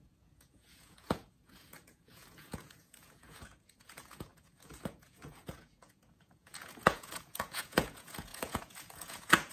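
Clear plastic sheet protectors full of trading cards crinkling and snapping as binder pages are turned. Scattered sharp crackles at first, then busier and louder crackling over the last few seconds.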